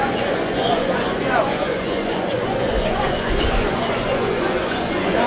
owinomarket, Kampala, Uganda - owino out
walking in owinomarket, recorded with a zoom h2